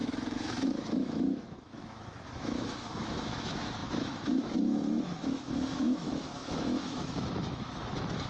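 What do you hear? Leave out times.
Husqvarna 701's single-cylinder engine running under changing throttle while riding on dirt tracks, rising and falling with the throttle.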